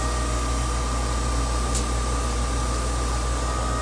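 Variable-speed pool filter pump running with a steady hum and a thin, constant high whine, just after being turned down to a lower speed.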